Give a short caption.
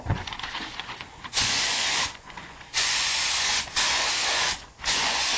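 Gravity-feed automotive paint spray gun (DeVilbiss GTI Pro) spraying the first coat of paint, a steady hiss of air and atomised paint.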